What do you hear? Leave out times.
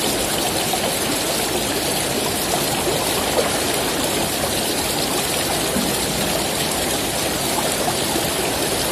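Small, shallow river flowing steadily, its rippling current making a continuous rushing of water.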